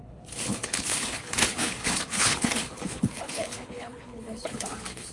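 Gift wrapping paper rustling, crinkling and tearing as a present is unwrapped, starting about half a second in, with faint voices near the end.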